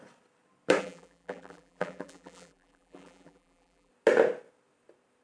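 Hands punching down risen bread dough in a plastic bowl to knock the air out: a run of short thuds and slaps. The loudest thump comes about four seconds in, as the bowl is tipped and the dough turned out onto the stone counter.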